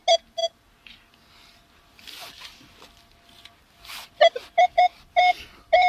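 Handheld metal detector beeping on a buried metal target as its coil sweeps over a freshly dug hole: short, same-pitched beeps. A quiet stretch in the middle holds a couple of soft scuffs of soil, then the beeps return about twice a second and grow longer toward the end.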